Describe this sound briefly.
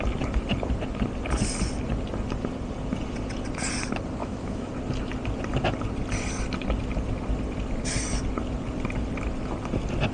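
Pomeranian eating from a bowl: steady small chewing and mouth sounds.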